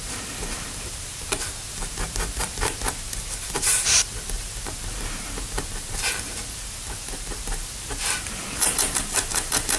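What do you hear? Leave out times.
Steel mapping-pen nib scratching on paper in short quick strokes as fine ink lines are drawn.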